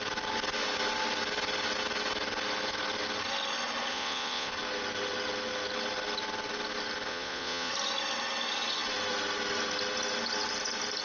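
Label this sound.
milling machine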